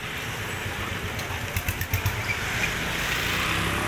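Street traffic of scooters and motorcycles: engines running and passing, getting a little louder about three seconds in, with a few light clicks around two seconds in.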